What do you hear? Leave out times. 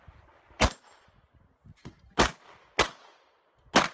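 Handgun shots fired in a rapid string during a practical-shooting stage, about fifteen in all, several in quick pairs, with short gaps between groups.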